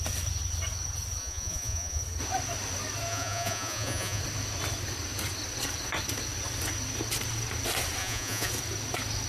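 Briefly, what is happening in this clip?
Scattered footsteps and the rustle of a carried bundle of leaves, over a steady high insect trill and a low hum.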